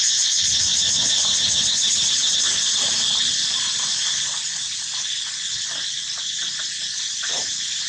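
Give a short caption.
Steady high-pitched insect chorus, with scattered faint clicks and rustles.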